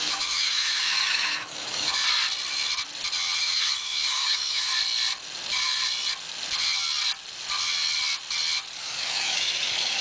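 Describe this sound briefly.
Electric angle grinder grinding down the broken-off, thread-mangled end of a seat bolt so its nut can be undone. It is a loud, high grinding with about a dozen brief dips in level.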